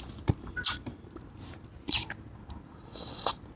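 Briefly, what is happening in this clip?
Close-up eating sounds: wet chewing, lip smacks and the crackle of shrimp shells being peeled, as scattered sharp clicks.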